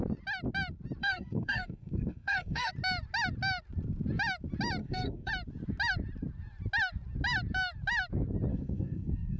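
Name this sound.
goose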